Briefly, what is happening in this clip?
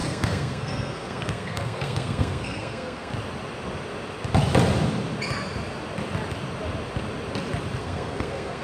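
Volleyballs being spiked and slapping onto the court during hitting practice.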